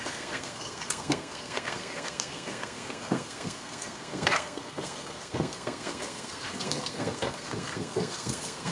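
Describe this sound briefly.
Close-miked chewing and wet lip smacking from someone eating a seafood boil: quiet, irregular clicks and squelches of the mouth, with no steady sound under them.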